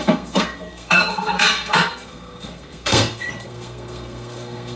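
A bowl clatters several times as it goes into a microwave oven. The door shuts with a sharp bang about three seconds in, a short beep follows, and the microwave starts up with a steady low hum.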